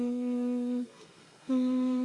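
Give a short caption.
A person humming a slow lullaby in long, steady held notes.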